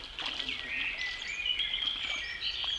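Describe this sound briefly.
Several songbirds chirping and warbling throughout, with a few short sharp noises among them.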